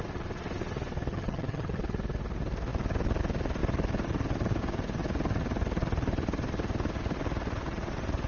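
Helicopter in flight: a steady, fast rotor beat over engine noise, a little louder about two and a half seconds in.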